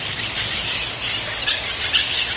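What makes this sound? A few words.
birds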